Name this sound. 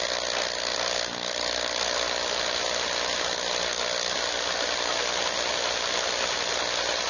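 drill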